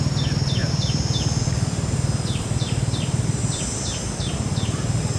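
Outdoor nature ambience: a small bird calls in short, high, falling chirps, in quick runs of three or four, over a steady high insect drone.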